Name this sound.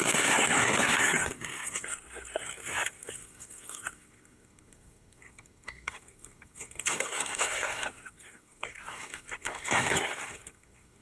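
dry leaves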